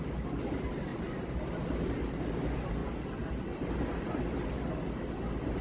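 Long Island Rail Road M7 electric multiple unit standing at the platform, its onboard equipment giving a steady low hum.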